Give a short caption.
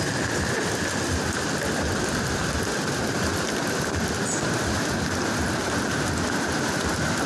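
Steady heavy rain falling on grass, ivy leaves and a puddled track, with scattered small drips.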